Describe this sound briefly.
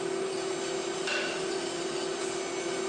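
Benchtop thickness planer running loud and steady with one constant pitch, planing hardwood boards down to the same thickness.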